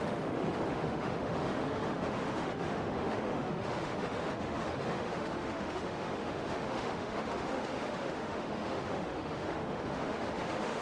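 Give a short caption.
Steady rush of wind and road noise on the microphone of a camera travelling in a moving vehicle. The level stays even throughout, with no separate engine note standing out.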